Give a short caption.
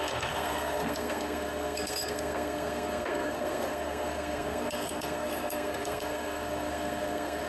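Metal clinks and knocks of a chuck key and chuck jaws as a thread tap is clamped in a lathe's four-jaw chuck, over a steady machine hum.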